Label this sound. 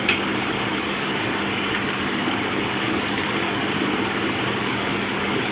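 fan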